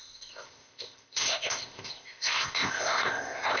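Light clicks, knocks and rustling from an LC-1 ALICE pack frame, its nylon straps and buckles, as it is picked up and handled. The sharpest knock comes right at the start, then scattered faint clicks.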